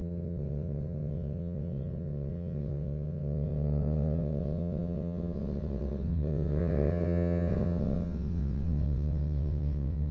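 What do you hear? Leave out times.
Yamaha MT-07's parallel-twin engine through a Yoshimura exhaust, under way.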